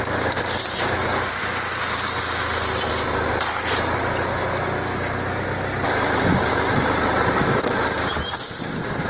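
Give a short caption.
A car's engine idling as its tyre slowly rolls over and crushes objects on paving stones, starting with a metal formula tin, with scattered crunching and crackling.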